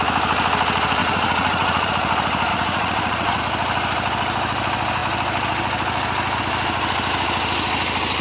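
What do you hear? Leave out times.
Generator set's engine running steadily.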